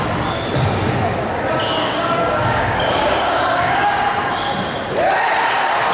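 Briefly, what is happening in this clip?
Basketball game play on a gym's hardwood court: a ball bounced and dribbled, sneakers squeaking in short high chirps, and a steady hubbub of spectators' and players' voices filling the hall.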